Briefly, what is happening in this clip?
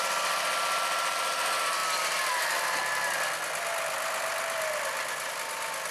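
Diesel tractor engine running steadily as it works a front loader.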